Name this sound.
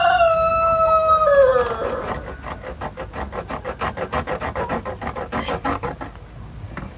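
chicken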